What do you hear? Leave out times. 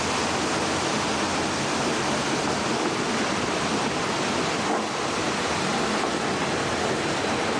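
Steady rushing noise of the rack railway train running along the track, blended with a rushing mountain stream and waterfall beside the line.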